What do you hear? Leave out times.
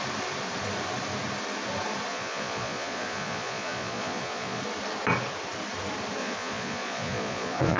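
Wire whisk beating yogurt in a ceramic bowl.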